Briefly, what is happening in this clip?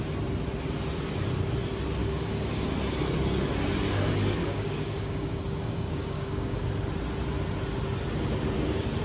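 Street traffic noise with a steady mechanical hum underneath, even and unbroken throughout.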